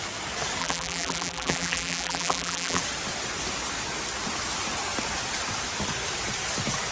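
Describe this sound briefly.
Meltwater dripping from the ice ceiling of a glacier cave into the water below: a steady patter of many drops, with sharper single drips standing out now and then.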